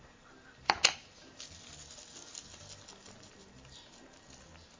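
Two sharp clicks, then a light crackling patter as dry seasoning flakes are sprinkled onto a pan of sushi-bake rice.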